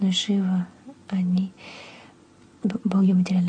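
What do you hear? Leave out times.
Speech: a voice talking softly in short phrases with brief pauses between them.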